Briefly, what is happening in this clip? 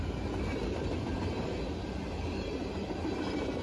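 Freight cars of a long mixed freight train rolling past at close range.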